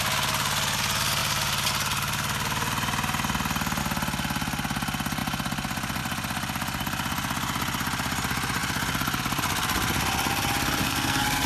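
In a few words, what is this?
tractor engine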